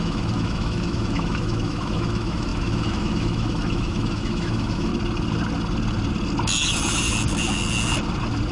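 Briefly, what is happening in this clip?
Steady low engine hum of the boat.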